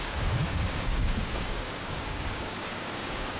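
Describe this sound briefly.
Strong wind buffeting the camera microphone: a steady rushing hiss with gusty low rumbles.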